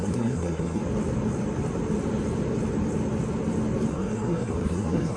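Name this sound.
room hum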